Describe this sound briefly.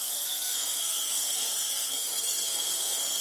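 Paint spraying hisses in several bursts with short breaks between them.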